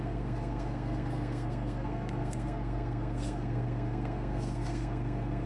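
Soapstone marker in a steel holder writing on a hard surface: a few faint, light scrapes and ticks over a steady low electrical hum.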